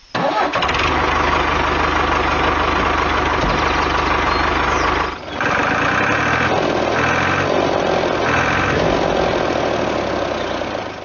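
Tractor engine starting and then running steadily. It cuts out briefly about five seconds in, comes back with three louder pulses, and fades shortly before the end.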